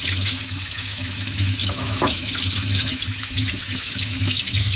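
Kitchen tap running, water splashing over a salted bream as it is rinsed of its salt in the sink, with a low hum underneath.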